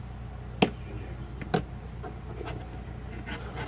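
Thin jewelry wire being wrapped by hand around a small woven earring piece: two sharp clicks about a second apart, then softer ticks and light scratching, all faint.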